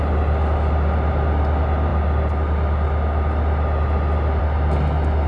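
Steady low hum and rumble of a railway station platform, with a stationary electric high-speed train standing at it; a few faint steady tones ride over the hum.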